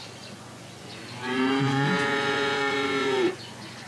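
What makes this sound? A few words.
cow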